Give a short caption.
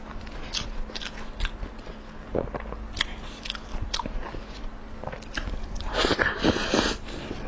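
Close-miked biting and chewing of soft chocolate-coated cake: many small wet mouth clicks and smacks.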